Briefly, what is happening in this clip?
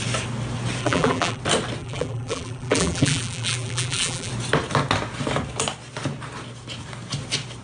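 Cardboard packaging and the keyboard's paper wrapping being handled: irregular rustling, scraping and small knocks as the wrapped keyboard is lifted out of its box and set down, over a steady low hum.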